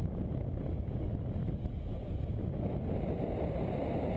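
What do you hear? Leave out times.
Wind rushing over a camera microphone in paraglider flight.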